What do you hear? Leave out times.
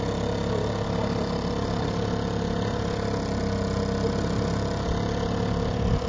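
Small two-horsepower two-stroke outboard motor running at a steady speed, its pitch holding constant.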